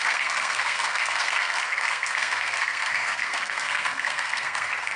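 Audience applauding, a dense patter of many hands clapping at once, beginning to fade near the end.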